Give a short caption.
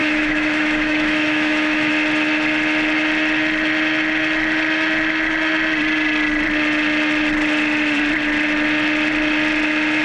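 Suzuki GSR600 inline-four motorcycle engine running under way at steady revs, holding one even engine note throughout, over a constant rush of wind and road noise.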